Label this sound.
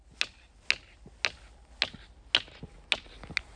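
stone knocking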